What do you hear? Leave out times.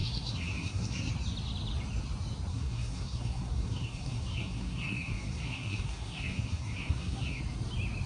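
Outdoor backyard ambience.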